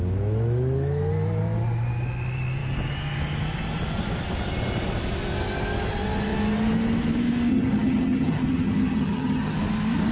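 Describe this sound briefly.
A 600cc inline-four sport motorcycle engine idling at a stop.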